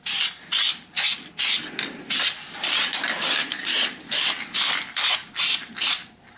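Aerosol spray can of gloss black engine enamel hissing in short, even puffs, about two or three a second, dusting on a light base coat. The sound cuts off near the end.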